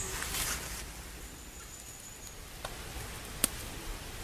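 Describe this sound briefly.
Water splashing and trickling as wet hands handle live eels in a split banana-stem trough.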